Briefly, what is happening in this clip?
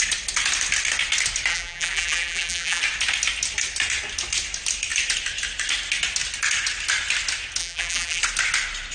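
Contemporary chamber ensemble playing a dense, rapid patter of dry clicks and taps, mostly high-pitched, made with extended playing techniques.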